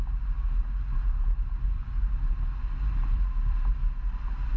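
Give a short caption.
2015 Jeep Grand Cherokee EcoDiesel's 3.0 L V6 turbodiesel, Stage 2 tuned with the DPF and EGR deleted, running under way with a deep exhaust rumble.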